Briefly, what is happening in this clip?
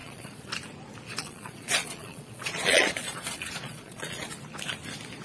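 Paper wrapper on an egg roll being crinkled and torn off by hand: scattered light rustles and clicks.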